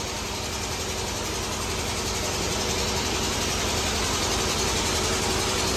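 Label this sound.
background noise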